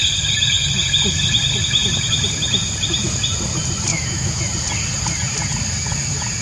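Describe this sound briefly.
Tropical forest ambience.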